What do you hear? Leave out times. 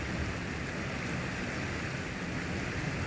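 Steady rushing of a river flowing over stones, an even hiss that does not change.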